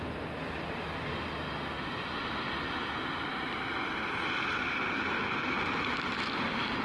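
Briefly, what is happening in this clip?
Street traffic.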